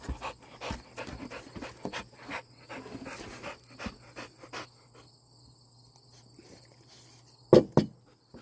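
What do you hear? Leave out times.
Dog panting with its mouth open while porcupine quills are pulled from its muzzle, over steady insect chirring.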